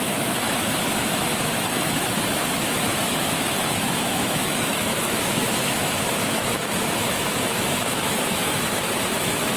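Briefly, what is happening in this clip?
Muddy flash-flood water rushing in a torrent down a steep channel: a loud, steady, churning rush of water.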